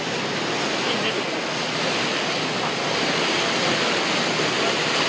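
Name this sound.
boat wake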